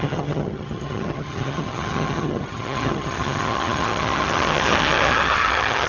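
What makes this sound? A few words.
freight train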